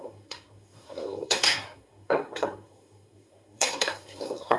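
A metal spoon knocking and scraping against a bowl while whipped cream is scooped out: a handful of short clinks and scrapes with short pauses between them.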